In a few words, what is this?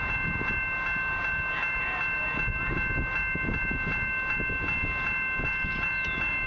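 crossing bell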